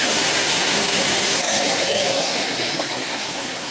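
Steady hiss of rain that grows quieter, with a two-note doorbell chime about one and a half seconds in: a higher ding, then a lower dong.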